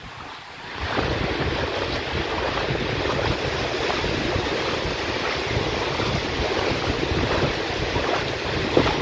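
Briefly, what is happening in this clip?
Surf washing onto a beach, with wind buffeting the microphone.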